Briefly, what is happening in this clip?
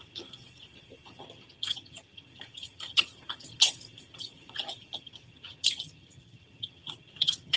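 Close-miked eating by hand: wet chewing, lip smacks and mouth clicks on spicy beef curry and rice, with fingers squelching through the saucy food, in a quick string of sharp wet clicks.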